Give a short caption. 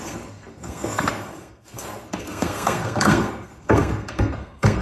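A microwave oven's loose sheet-metal outer cover clattering and banging as it is worked back onto the chassis, with sharp knocks and rattles as the oven is shifted and turned on a plastic bin.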